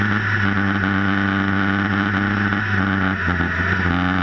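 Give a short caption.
Sprint 1600 autocross buggy's engine heard onboard while driving on a dirt track, its revs rising and falling through the gears.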